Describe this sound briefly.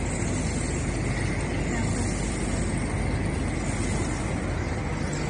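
Continuous biochar carbonization machine running in the plant.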